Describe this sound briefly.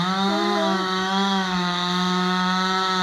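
Stihl MS 291 two-stroke chainsaw running at high revs while cutting into a pine trunk, its engine pitch dipping and recovering again and again as the chain loads up in the cut.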